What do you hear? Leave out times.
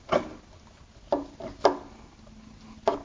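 About eight short, dull metal knocks and clunks in uneven clusters as a high-pressure fuel pump (Bosch CP3) on a 5.9L common-rail Cummins is rocked by hand against its mounting to work it free.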